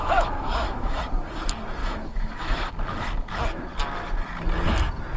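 Shimano Torium conventional reel being cranked against a heavy hooked sturgeon: a grinding rasp of the reel under load, coming in irregular strokes about twice a second.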